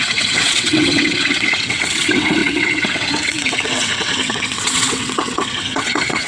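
Steady sound of water at the lake's edge, then a quick, irregular run of sharp clicks near the end.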